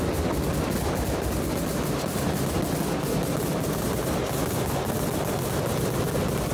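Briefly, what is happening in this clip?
A pyrotechnic batteria of firecrackers going off in a rapid, unbroken run of loud bangs, like machine-gun fire.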